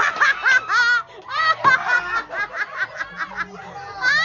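A group of children and adults laughing and squealing in short, high-pitched bursts, with some shouted words mixed in.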